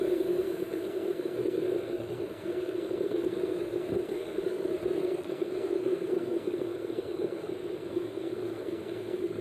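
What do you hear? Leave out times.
Steady drone of a car's engine and tyres at highway speed, heard from inside the cabin.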